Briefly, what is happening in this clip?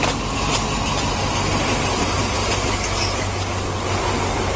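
Alsthom AD24C diesel-electric locomotive running past at low speed, its diesel engine humming steadily.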